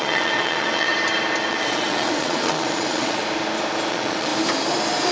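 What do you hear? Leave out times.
Press brake machinery running with a steady hum made of several held tones while a sheet-metal strip is bent.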